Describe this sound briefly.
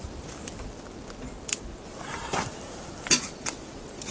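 Metal camping cookware clinking and clattering as it is handled at a campfire's stone ring: scattered sharp clinks.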